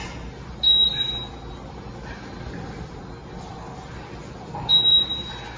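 Otis elevator car's floor-passing beep sounding twice, about four seconds apart, one short high beep as the car passes each floor on the way down. A brief click comes just before the first beep.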